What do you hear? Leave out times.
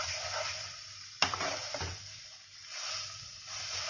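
Wooden spatula stirring and tossing noodles in a hot non-stick pan, the food sizzling as it fries.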